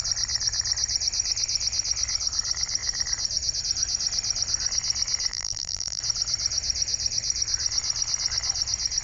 01:18 Berlin, Buch, Moorlinse - pond, wetland ambience